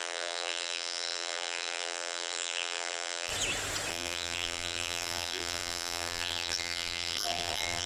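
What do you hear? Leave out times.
Small birds chirping in the background.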